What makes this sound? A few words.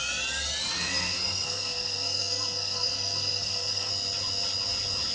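CNC mill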